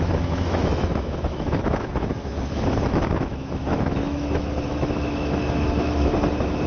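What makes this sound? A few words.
UTV engine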